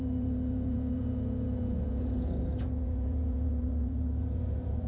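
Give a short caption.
Tow truck engine running with a steady low drone.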